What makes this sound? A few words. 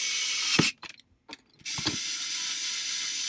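electric screwdriver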